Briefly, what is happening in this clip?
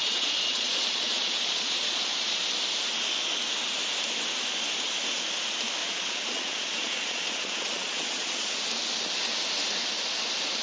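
Steady rushing water, a loud even wash of noise that holds unchanged.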